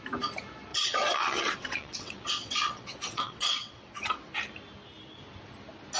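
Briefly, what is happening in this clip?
Aluminium pressure cooker being closed: the lid clinks and scrapes against the pot and the long handle is swung shut to lock it. The sound is a scattered series of metal clinks, knocks and scrapes.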